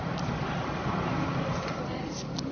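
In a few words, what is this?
ambient noise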